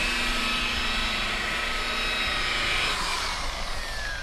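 Rotary car polisher with a foam buffing pad, its motor running at a steady high whine while buffing paint. About three seconds in the whine drops in pitch and fades as the motor spins down.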